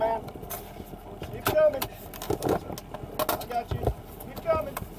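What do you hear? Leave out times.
Brief muffled voices and scattered sharp clicks and knocks in a police vehicle's cab.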